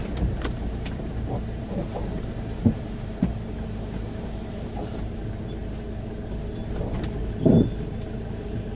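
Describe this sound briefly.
Land Rover Freelander's engine running steadily at low speed, heard from inside the cab as it crawls over a rocky off-road track, with a few short knocks along the way.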